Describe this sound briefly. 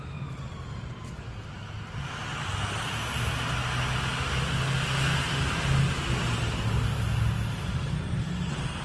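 City street traffic, with a heavy vehicle's engine passing close.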